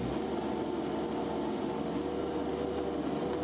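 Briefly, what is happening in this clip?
Kubota SCL1000 compact loader's diesel engine running steadily at working speed while the machine digs and moves dirt; its note sags briefly a few times under load.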